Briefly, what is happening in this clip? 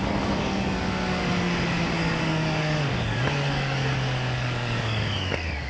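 Motorcycle engine heard from the rider's seat while it accelerates.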